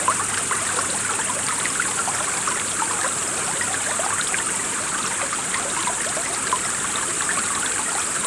creek entering the sea, Estonia
small creek entering the baltic sea at the seashore
Pärnumaa, Estonia